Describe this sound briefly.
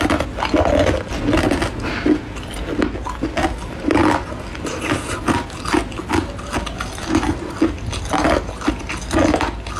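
Hard ice being bitten and crunched by teeth: a fast, irregular run of sharp cracks and crunches as pieces are broken off a frozen cluster of ice balls and chewed.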